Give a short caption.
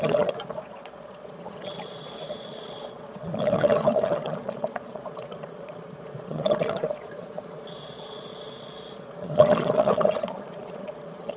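Scuba diver breathing through a regulator, heard underwater.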